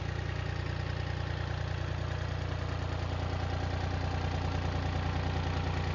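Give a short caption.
ISEKI 155 compact tractor's three-cylinder diesel engine idling steadily.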